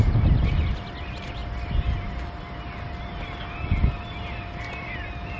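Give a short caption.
A pony moving through long grass.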